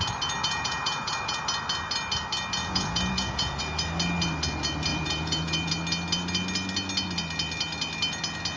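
Level-crossing mechanical bell ringing in rapid, even strokes while the crossing is active. A car engine is heard from about two and a half seconds in as the car pulls across the tracks; it fades away near the end.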